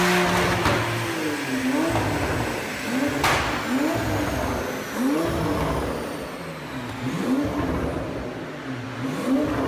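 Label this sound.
car engine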